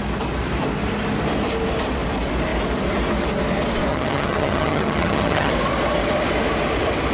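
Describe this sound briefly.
Train running along the track with a steady rumble and clatter of wheels on rails.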